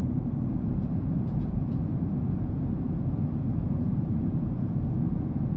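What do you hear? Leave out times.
Jet airliner cabin noise in cruise: a steady low rumble of engines and rushing air, unchanging throughout.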